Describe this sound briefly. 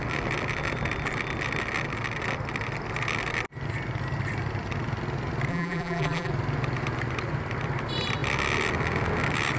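Steady hum of motorbike and scooter engines in moving street traffic, mixed with road and wind noise.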